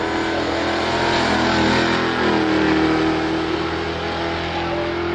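Off-road buggy's engine running hard at high, steady revs as it drives up the hill past the microphone. It is loudest about two to three seconds in, then eases a little as it moves away.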